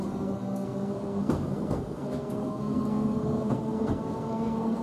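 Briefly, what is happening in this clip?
Electric tramcar Sheffield 510 running, heard from inside the saloon.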